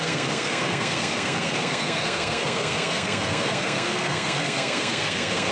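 A grid of two-stroke 120cc underbone racing motorcycles running together at the start line, a dense steady buzz with engines revving up and down through it.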